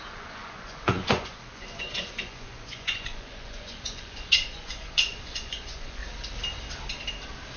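Dishes and cutlery clinking: small ringing clinks of cups, spoons or glass, with two sharper knocks about half a second in, over a low steady hum.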